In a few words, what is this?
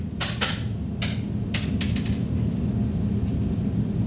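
rifle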